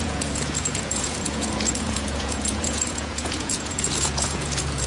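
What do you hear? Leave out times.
Metal tags and leash clip on a dachshund's collar jingling lightly as it trots on a leash.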